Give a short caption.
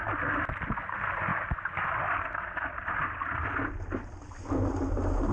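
Sea water rushing and splashing against the bow of a stand-up paddleboard (a Nahskwell Scow 12'6 downwind board) as it runs with the swell, with a steady low rumble of wind buffeting the microphone.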